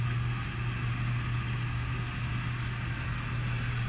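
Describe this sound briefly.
Fish stocking truck idling: a steady, unchanging low engine drone.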